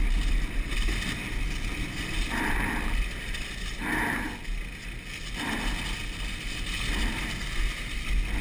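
Mountain bike rolling down a leaf-covered dirt trail, its tyres running over dry leaves in a steady noisy rush, heard from a camera on the handlebars, with a sharp knock about a second in.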